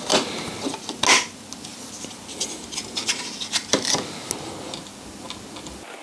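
Hard plastic clicks as the black plastic case of a Gauge.S display module is pressed shut by hand: three sharp clicks in the first second and a half, the loudest about a second in. These are followed by lighter taps and rustles as the module is handled and set onto the instrument cluster's circuit board.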